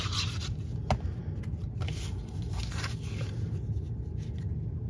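Paper and cardstock handled on a tabletop: soft rubbing and scraping as layers are slid and pressed into place, with a single sharp tap about a second in.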